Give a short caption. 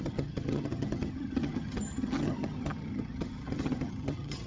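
Beta trials motorcycle engine ticking over at low revs as the bike climbs over boulders, blipped into short sharp revs several times.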